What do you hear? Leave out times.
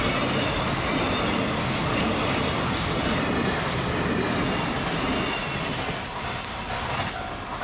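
Container flatcars of a freight train rolling past a level crossing, with steady wheel rumble and clickety-clack over the rail joints, light wheel squeal and the crossing's warning bell ringing.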